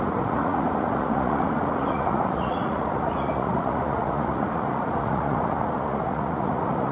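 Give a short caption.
Jet engines of an Airbus A320 airliner on approach, a steady rumble that slowly fades as the plane moves away.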